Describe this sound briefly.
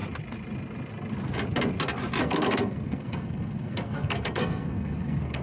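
Knocks and rattles of a landing net's metal hoop against the boat's side as a small northern pike is hauled aboard and set down, with a dense cluster of clatter mid-way. Under it, the low steady hum of an idling outboard motor.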